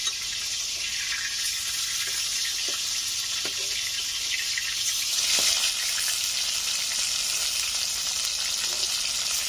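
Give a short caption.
Pieces of rohu fish frying in hot mustard oil in a kadai: a steady sizzle with scattered pops.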